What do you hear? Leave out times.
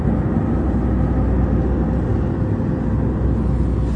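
Steady drone of engine and airflow noise heard inside a jet airliner's cabin in flight.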